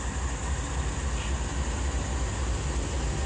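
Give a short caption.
A freight train hauled by five diesel locomotives approaches and passes, the engines' low rumble and the wheel noise growing steadily louder as the lead units draw level and go by.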